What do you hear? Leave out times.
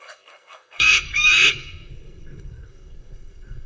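A flock of flamingos gabbling, many rapid goose-like honking calls overlapping.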